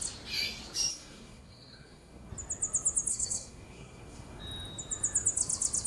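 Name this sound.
bird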